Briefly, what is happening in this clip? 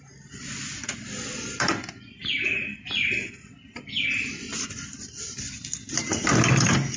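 Steel gears and shafts clinking and knocking against the cast gearbox housing of a Taral M51 walking tractor as the gear cluster is worked into place by hand.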